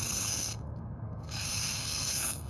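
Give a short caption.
Aerosol carburetor cleaner hissing out of the can as it is sprayed into the needle-valve passage of a leaf blower carburetor: a brief blast, two longer ones.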